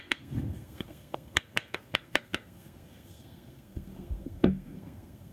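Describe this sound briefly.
A copper-tipped billet working the edge of a cherty mudstone biface held on a leather pad.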